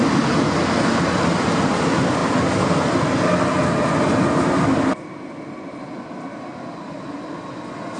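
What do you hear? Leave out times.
Stuttgart S-Bahn electric multiple unit pulling into and standing at an underground station platform: a steady loud rumble and hum.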